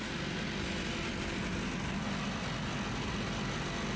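Electric bouncy castle blower running steadily, an even fan hum with rushing air as it blows through its inflation tube into the castle.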